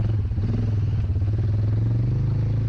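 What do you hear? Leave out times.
ATV engine running under constant throttle changes, its pitch rising and falling as the quad picks its way over rough, muddy trail.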